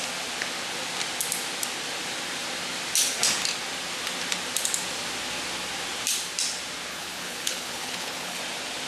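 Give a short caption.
Click-type torque wrench and socket on a Chevy 350 small-block's cylinder head bolts.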